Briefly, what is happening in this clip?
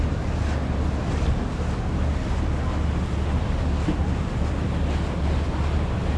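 Steady low drone of a passenger river cruise boat under way, with water washing along the hull and wind buffeting the microphone on the open deck.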